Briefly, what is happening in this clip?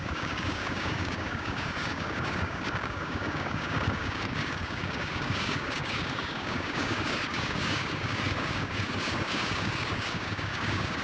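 Steady rush of wind and tyre noise from a vehicle driving along a highway.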